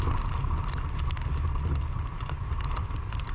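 Motorcycle engine running steadily under way, a low rumble mixed with wind noise buffeting the microphone.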